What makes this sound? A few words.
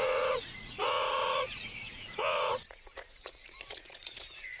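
meerkat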